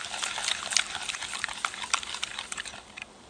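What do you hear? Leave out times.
Silicone-coated whisk beating eggs with brown sugar and vanilla in a glass bowl.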